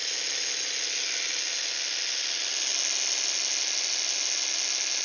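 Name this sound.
electric toothbrush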